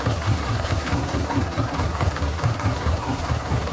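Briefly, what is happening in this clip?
Tractor diesel engine running steadily, heard from inside the cab, with a low pulsing rumble.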